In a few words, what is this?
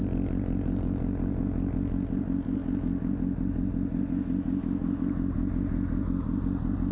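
motorcycle engine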